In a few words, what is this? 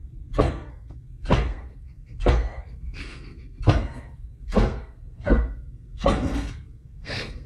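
dog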